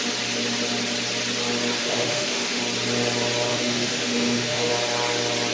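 A steady electrical hum, several low tones held level, with an even hiss over it. The threading itself is not heard.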